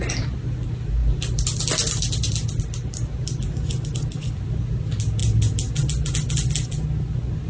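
Rapid light clicking from handling a small glass dropper bottle, in three short runs of about eight clicks a second.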